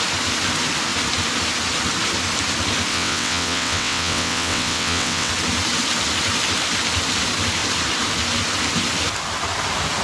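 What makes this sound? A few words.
waterfall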